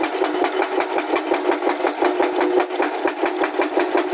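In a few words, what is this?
hydraulic breaker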